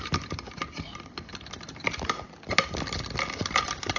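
Plastic toy figures handled close to the microphone: a quick, irregular run of small clicks, taps and rubbing knocks.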